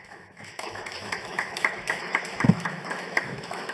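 Microphone handling noise at a lectern: a run of light, irregular taps and clicks, about three or four a second, with one low thump about two and a half seconds in.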